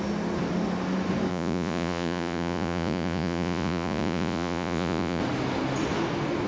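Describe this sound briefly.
London Underground Track Recording Train, made of converted 1960 Tube Stock cars, coming out of the tunnel and running along an underground platform: wheel and rail noise throughout.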